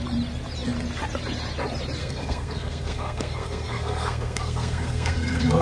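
A farm animal bleats once near the end, a call that rises in pitch, over a low steady hum.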